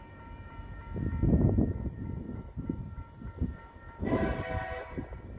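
Wind gusts buffeting the microphone, loudest a little over half a second in, and a short, distant blast of a TasRail diesel locomotive's horn about three and a half seconds in. The train is approaching but not yet passing.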